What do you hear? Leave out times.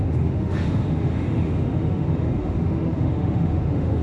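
Airbus A321 jet engines and airflow heard from inside the passenger cabin during the climb after takeoff: a steady low rumble.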